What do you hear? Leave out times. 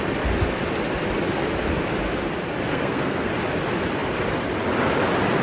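Shallow river running over rocks and cobbles.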